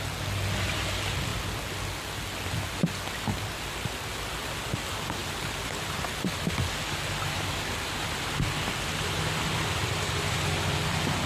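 Steady outdoor hiss with a low hum under it and scattered light clicks and taps at irregular intervals, the sharpest about two and a half seconds in.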